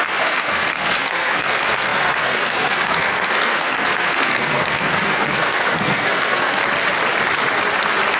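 A crowd applauding steadily: many hands clapping at once, with voices underneath.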